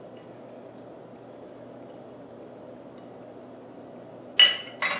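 Two sharp metallic clinks about half a second apart near the end, each with a brief ring: a small stainless steel measuring cup set down on a granite countertop. Before that, only faint room tone.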